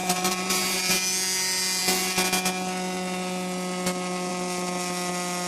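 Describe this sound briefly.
1974 Wayne wood chipper running steadily at a constant pitch.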